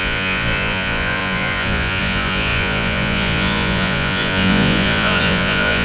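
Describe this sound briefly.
Rental go-kart engines idling in a queue, a steady drone throughout, with indistinct voices over it.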